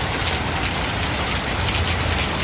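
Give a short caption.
Heavy rain falling steadily in a downpour, an even hiss of countless drops striking the yard and porch roof.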